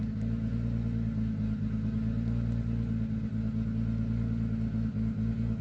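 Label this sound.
car engine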